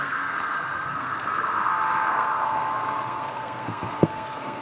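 Model train running past close by on the layout's track: the whirr of its motor and wheels rolling on the rails, with a steady whine coming in about halfway and a single sharp click near the end.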